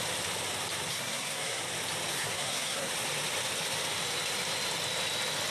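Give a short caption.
Kubota DC-105X rice combine harvester running under load as it cuts and threshes rice: a steady, dense machine noise from its diesel engine, threshing drum and crawler tracks.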